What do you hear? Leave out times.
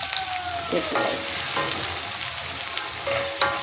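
Sliced onion sizzling in hot oil in an aluminium kadai, stirred with a spatula that scrapes and taps against the pan now and then.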